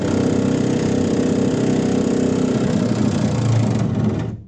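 Milwaukee cordless impact wrench hammering steadily on a long extension, spinning out a rusted truck bed bolt, then stopping just before the end as the bolt comes free.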